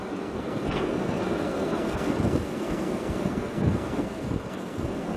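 Alstom Citadis light-rail tram passing close by, a steady rumbling of its wheels on the rails and its running gear.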